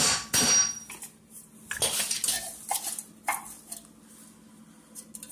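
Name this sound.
hammer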